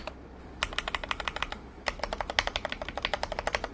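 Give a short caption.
Typing on a Protozoa P.01 mechanical keyboard with lubed and filmed Tealios V2 linear switches on 45 g springs, an aluminium plate and only case foam inside.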